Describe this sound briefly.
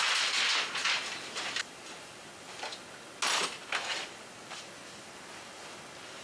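Rustling, scraping noises.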